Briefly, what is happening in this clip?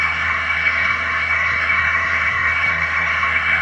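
Steady, unchanging hum and hiss with no distinct events: fixed low hum tones under a band of mid-pitched hiss.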